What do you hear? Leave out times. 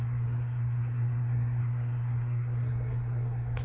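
A steady low hum at an even level.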